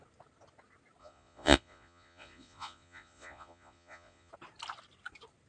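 A person gulping and swallowing water quickly from a glass, in a run of short irregular mouth and throat sounds with one louder sharp sound a little under two seconds in. It is the water-drinking stage of kunjal kriya, the yogic cleansing, where a large amount of water is drunk in one go.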